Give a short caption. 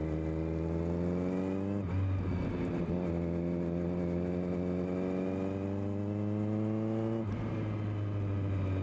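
Kawasaki Z900's 948 cc inline-four through a LeoVince LV10 Carbon slip-on exhaust, ridden hard through the gears.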